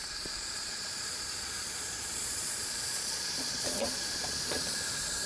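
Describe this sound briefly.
A live-steam model locomotive hissing steam, with scattered light clicks.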